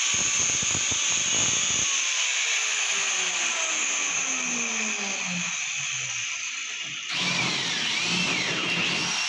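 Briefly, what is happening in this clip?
Angle grinder running while a drill bit is held against its disc to sharpen a bit that is burning in the steel.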